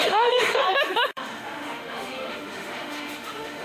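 Excited voices with rising exclamations for about the first second, then an abrupt cut to quieter background chatter of a crowd in a room.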